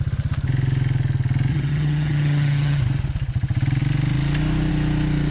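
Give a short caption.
ATV engine running under load, backing out of a mud hole.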